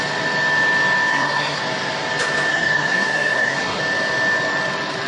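Large industrial laundry machine running: a steady whir with a thin, high whine held over it.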